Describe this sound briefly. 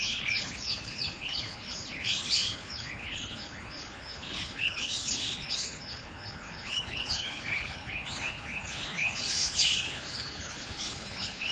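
Many small birds chirping, short overlapping calls that keep up without a pause.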